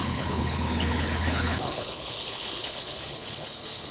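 Diesel engine of a motor grader running steadily under load as its blade pushes gravel. Nearly two seconds in, this gives way abruptly to a steady hiss of a bitumen distributor truck spraying from its rear spray bar.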